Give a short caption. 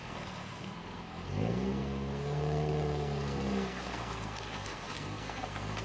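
Old Kenworth truck sleeper box dragged across dirt and gravel on a strap, giving a low pitched drone that comes and goes several times.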